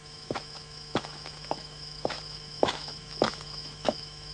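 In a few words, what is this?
cricket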